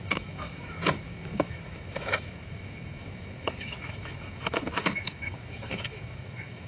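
Small metal clicks and taps as stainless-steel folding-knife parts are handled and fitted together over the handle pins. One sharp click stands out about a second in, and a quick run of three or four clicks comes a little past the middle.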